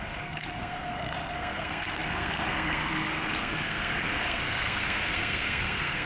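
Distant engine noise that swells to a peak about four and a half to five and a half seconds in and then eases, over a faint steady hum, with a few light clicks.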